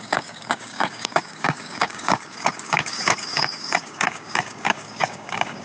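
Percheron draft horse trotting on a paved lane: hooves clip-clopping in a quick, even rhythm, about three to four strikes a second.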